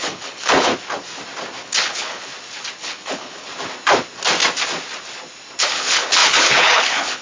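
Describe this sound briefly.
A boy's shrill, wavering screams and hard slams of a computer keyboard, chopped into loud, abrupt bursts at uneven intervals with short gaps between them.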